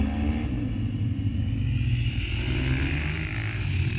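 Several motocross bikes' engines revving and accelerating together, the sound growing brighter and nearer from about halfway through as the bikes pass close by.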